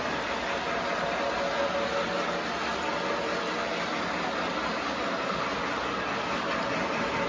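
Electric model train running along its track: a steady rumble of wheels on rails with the hum of the locomotive's motor.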